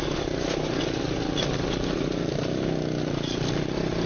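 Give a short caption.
Aveta Ranger Max cub-style trail motorcycle engine running steadily as the bike is ridden off-road, with a few short knocks over the drone.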